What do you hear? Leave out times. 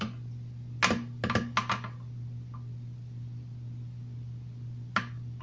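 Light plastic knocks and clicks from a one-gallon plastic pump sprayer jug being handled and tilted.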